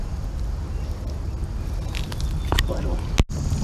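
Outdoor rumble of wind on the microphone over a tidal mudflat, with a few faint crackles and squelches of wet mud, then a single sharp click and a brief moment of silence about three and a half seconds in.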